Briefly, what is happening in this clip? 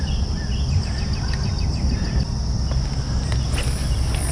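Steady outdoor insect chorus of crickets trilling, over a low rumble.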